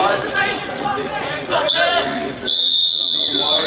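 Referee's whistle on a hockey pitch: a short blast about two seconds in, then a louder blast lasting about a second, over the chatter of spectators talking.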